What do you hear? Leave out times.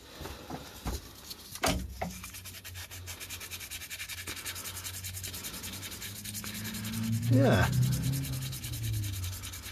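Fingers rubbing and turning a metal lathe chuck and workpiece: a fine, fast, evenly repeating scraping.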